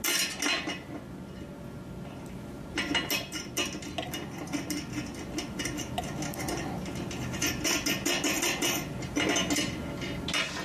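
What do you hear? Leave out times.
Metal U-bolt, pole bracket, washer and nut clinking and rattling against a metal mounting bracket as they are fitted by hand, in four bursts of busy clatter with short pauses between.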